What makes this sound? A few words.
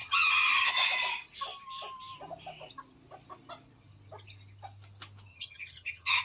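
rooster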